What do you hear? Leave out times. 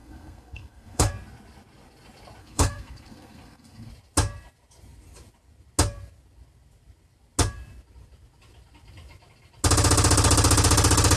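Bosch Tassimo pod coffee machine.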